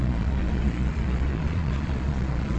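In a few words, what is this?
train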